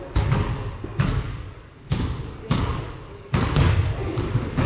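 Basketball bouncing on a hard gym floor during play. It gives a series of irregularly spaced thuds, each echoing in the hall.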